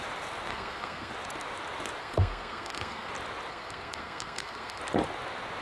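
Two heavy strikes on wood, about three seconds apart, over a steady background hiss.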